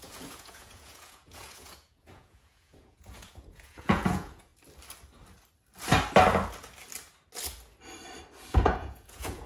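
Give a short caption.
Aluminium foil rustling and crinkling as it is pulled back from a roasted lamb shoulder, with knocks of the roasting tray, rack and plate as the joint is lifted onto a serving plate.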